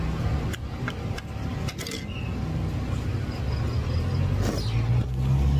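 A steady low engine rumble, most likely a vehicle running close by, swelling near the end. Short clinks and knocks of cutlery on a plate and of the phone being handled sound over it.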